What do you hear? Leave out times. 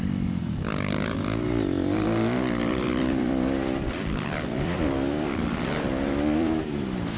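Motocross dirt bike engine revving up and down again and again as the rider accelerates, shifts and slows through the track's turns, heard close from the bike, with the buffeting and clatter of riding over rough dirt.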